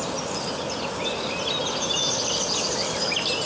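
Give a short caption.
Many small songbirds chirping and trilling, over a steady low background hiss.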